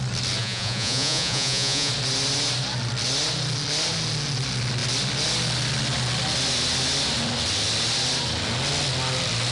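Demolition derby car engines revving hard, several at once, their pitches rising and falling over a steady loud running note.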